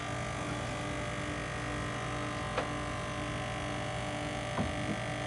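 Steady electrical hum with a faint, evenly pulsing undertone, and two light taps a couple of seconds apart as a rigid acrylic print is pressed against the wall.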